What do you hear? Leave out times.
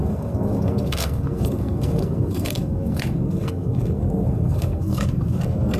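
A large dog chewing frozen raw food, with irregular sharp crunches, about a dozen of them, over steady low wet chewing.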